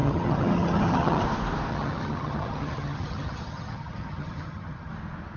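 A vehicle driving over the road bridge overhead: a low rumble that swells about half a second in, then slowly fades as it passes.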